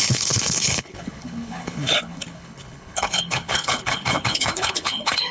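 Stick-welding arc crackling for about a second and then cutting off. After a pause, a pointed steel tool taps the fresh weld bead in a fast, even series of sharp metallic clinks, about five a second, chipping off the slag.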